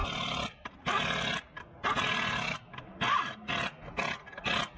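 Pneumatic impact wrench running lug nuts onto a wheel in about eight short bursts, one after another, the later bursts shorter as the nuts seat.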